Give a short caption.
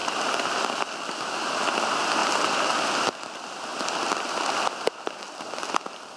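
Heavy rain pouring down: a dense, steady hiss with scattered sharp drop taps.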